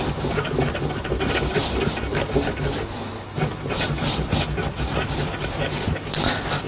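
Gruyère cheese being grated on a stainless steel box grater, a faint run of repeated rasping strokes, with one sharper knock near the end.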